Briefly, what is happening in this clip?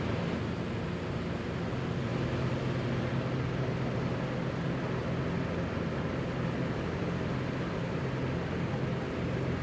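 Steady, loud mechanical roar of hot-air balloon inflation: engine-driven inflator fans running, with a steady low hum, as the balloons are filled for launch.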